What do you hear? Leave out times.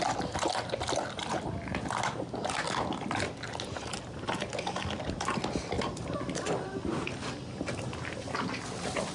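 A large dog crunching and chewing a raw chicken carcass, bones cracking in irregular snaps.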